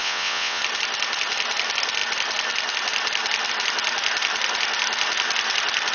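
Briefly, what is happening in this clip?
CNC three-axis brush-making machine tufting round hair brushes, running with a steady, rapid mechanical clatter of its tufting strokes.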